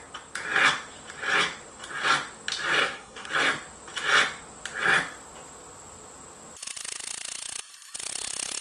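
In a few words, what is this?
file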